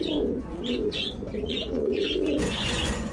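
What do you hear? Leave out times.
Domestic pigeons cooing over and over, with small cage birds chirping high above them for long stretches and occasional wing flaps.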